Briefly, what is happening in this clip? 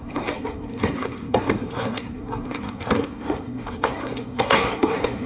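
Cardboard LEGO set box being opened by hand: fingers picking, scraping and tearing at the box's sealed flaps, giving an irregular run of clicks and sharp snaps.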